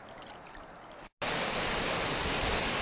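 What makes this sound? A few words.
ocean surf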